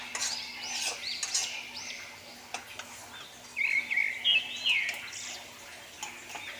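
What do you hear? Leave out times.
Masala sizzling in a hot kadai.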